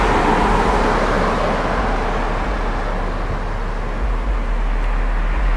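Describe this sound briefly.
Road traffic: cars passing on a nearby road.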